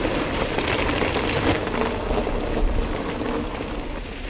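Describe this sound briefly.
Mountain bike rolling over a rough dirt and gravel trail.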